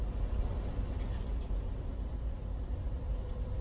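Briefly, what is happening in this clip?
Steady low rumble of a vehicle on the move, heard from inside its cab, with a constant droning hum over it.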